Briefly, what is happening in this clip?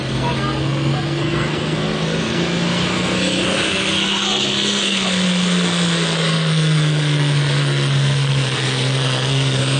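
A pulling vehicle's engine runs at high revs under heavy load through a sled pull.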